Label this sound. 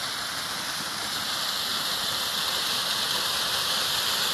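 waterfall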